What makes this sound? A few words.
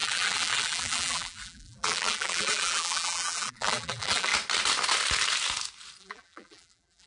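papad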